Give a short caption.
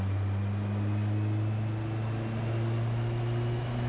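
Turbocharged K20Z3 four-cylinder engine of a 2008 Honda Civic Si running under load on a roller dyno.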